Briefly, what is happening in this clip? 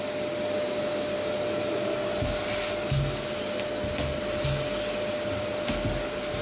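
Vacuum cleaner running with a steady hum, while a Pomeranian barks at it several times.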